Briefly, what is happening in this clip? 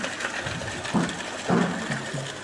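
Water and washed soybeans pouring from a soybean washing machine's outlet chute into a plastic basin, a steady rushing.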